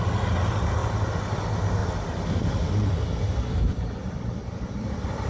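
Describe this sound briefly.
Fire engine's diesel engine running as the truck pulls away and drives off down the road.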